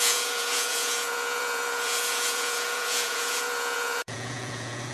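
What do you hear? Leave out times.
Pedestal buffing machine running, its motor and spinning buffing wheel giving a steady hum and whine while a guitar body is buffed.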